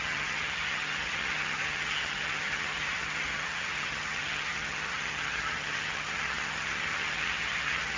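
Steady hiss and low hum from an audio recorder's own background noise during a silent stretch of an EVP recording, between the investigator's question and the reply. A brief blip comes near the end.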